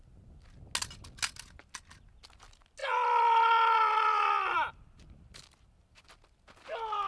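A man screaming: a loud, wordless yell of about two seconds that drops in pitch as it ends, then a second, shorter yell near the end that also falls away. Before the first yell come a few sharp crunching steps.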